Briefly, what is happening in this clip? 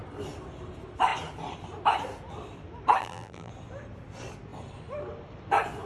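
Stray dogs barking at a horse, with sharp, repeated barks. A few irregular barks come first.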